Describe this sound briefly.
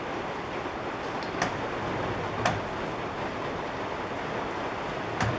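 Steady hiss with a handful of sharp, irregular clicks as a pointed lathe tool is run in and back through a steel backing plate's bore, cutting a keyway slot a few thousandths per pass with the spindle locked.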